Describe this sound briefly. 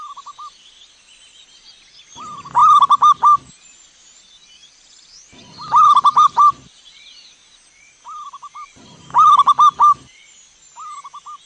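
Zebra dove (perkutut) cooing.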